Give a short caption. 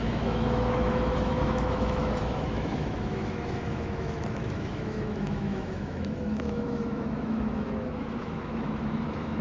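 Inside a moving Scania K230UB city bus: steady diesel engine drone and road noise. The engine note falls away as the bus eases off.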